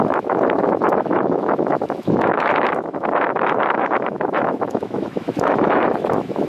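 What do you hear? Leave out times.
Gusty wind buffeting the microphone, rising and falling in uneven gusts.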